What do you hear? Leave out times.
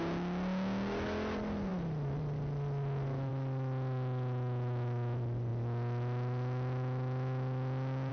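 Sports car engine heard from a camera mounted outside on the car, lapping a race track.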